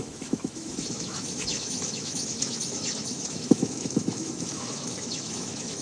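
Footsteps and shuffling on a wooden deck: a few short knocks near the start and again about three and a half seconds in, over a steady background hiss.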